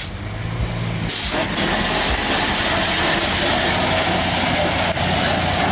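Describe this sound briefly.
Street traffic and car engines passing.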